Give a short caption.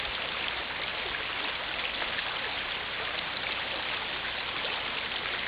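Shallow stony creek running: a steady rush of flowing water.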